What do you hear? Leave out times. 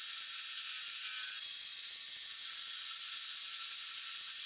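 Metal lathe turning down the outside of a cast aluminium billet, the cutting tool shearing off chips with a steady high hiss and whine.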